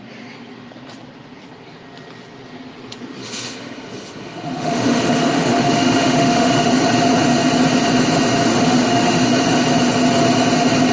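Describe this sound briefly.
York gas furnace running with its fan going.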